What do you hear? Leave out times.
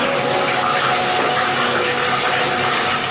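Flour-coated chicken pieces deep-frying in a pot of hot oil: a steady sizzle with constant small crackles as the pieces are turned with tongs.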